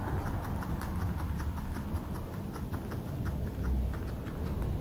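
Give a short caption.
Guinea pig chewing a dry timothy hay snack close to the microphone: a quick, steady run of small crisp crunches.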